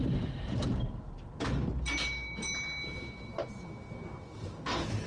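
Electric train's sliding doors working at a station stop: a rush of air noise cuts off at the start, then five sharp knocks, with a steady high tone running for about two seconds in the middle.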